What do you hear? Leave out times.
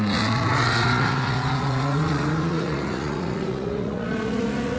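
Car engine accelerating hard through the gears.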